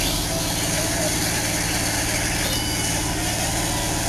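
A heavy engine idling steadily, a low even hum, from the paving equipment on the job.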